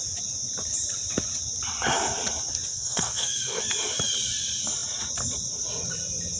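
A steady, high-pitched insect chorus of crickets or similar insects, with scattered faint clicks and a brief rustle about two seconds in.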